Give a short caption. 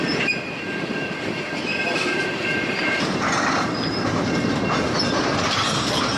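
Freight train of tank cars and autorack cars rolling steadily past: a continuous rumble and rattle of steel wheels on rail, with high-pitched wheel squeals.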